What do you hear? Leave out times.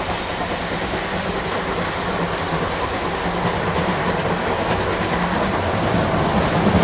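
Steam-hauled passenger coaches of C57 180 rolling by with wheels clattering over the rail joints, growing louder as the train passes close.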